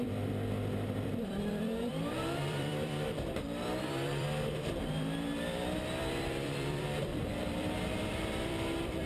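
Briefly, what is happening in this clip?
Cabin view of the Audi Quattro S1 E2 Pikes Peak replica's 850 hp 2.3-litre turbocharged inline-five at full throttle. Its note climbs and drops back again and again as it pulls up through the gears.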